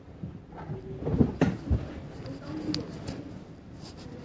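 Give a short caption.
Handling noise from a handheld phone: soft rustling with a few small clicks and knocks.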